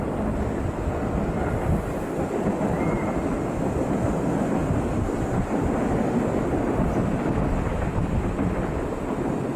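Commuter train cars rolling past close by: a steady low rumble of wheels on the rails.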